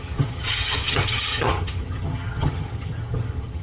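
Pieces of a hand-forged iron cooking rack clanking and scraping together as they are handled. The clatter is loudest about a second in and ends with a sharp clink, followed by a few lighter knocks.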